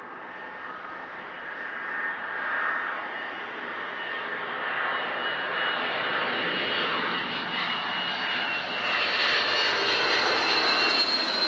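Boeing 767-200's twin jet engines on landing approach, growing steadily louder as the airliner nears, with a steady high whine over the rushing engine noise.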